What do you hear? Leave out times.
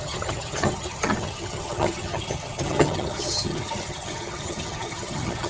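Water from a garden hose running steadily into a plastic barrel test tank as it fills. A few sharp knocks come from the outboard's mount as the motor is lowered into the barrel.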